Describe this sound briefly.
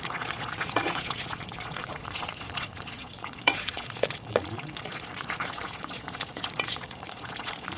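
Coconut-milk stew of tilapia, squash and okra simmering in a pot, bubbling with many small scattered pops and ticks.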